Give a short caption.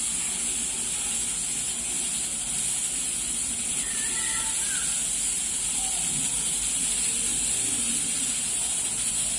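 Aluminium pressure cooker on a gas burner hissing steadily as steam escapes at its weight valve while pressure builds toward a whistle.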